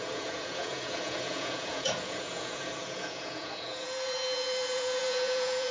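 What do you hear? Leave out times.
A band saw cuts a plastic pickguard blank.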